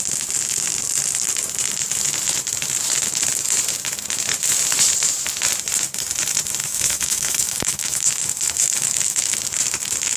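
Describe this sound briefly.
Two small cotton-based fire starters burning, crackling steadily with many small pops over a hiss.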